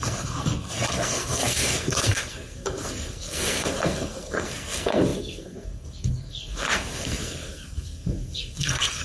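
Scattered small knocks and rustles of hands handling a plastic funnel and wiping it with a cloth rag.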